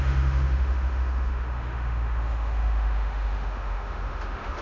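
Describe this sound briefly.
A road vehicle passing on the road below.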